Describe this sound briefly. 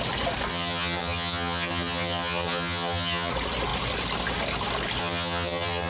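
Water running steadily down a small recirculating gold-cleanup sluice in an even trickle, over a low steady hum from the recirculating pump.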